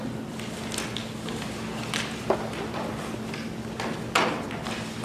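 Papers being handled and shuffled on a table, with a few sharp knocks and thuds, the loudest about two and a half and about four and a half seconds in, over a steady low electrical or ventilation hum.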